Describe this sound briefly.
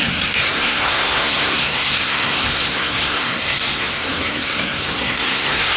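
Mutton seekh kababs on wooden skewers frying in shallow hot oil in a pan: a steady sizzling hiss with scattered small pops. The sizzle starts suddenly just after the first kabab is laid into the oil.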